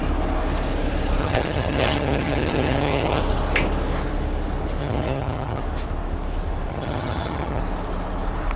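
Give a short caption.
Heavy tow truck's diesel engine running steadily, with a few sharp metallic clinks from the lifting chains and hook.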